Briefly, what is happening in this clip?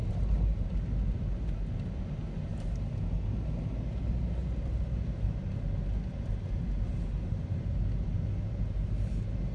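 A car being driven on a snow-covered road, heard from inside the cabin: a steady low rumble of engine and tyres.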